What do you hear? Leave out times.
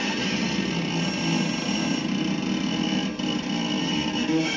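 Bowed electric string instrument played through heavy distortion effects: a dense, noisy sustained drone over a low held note.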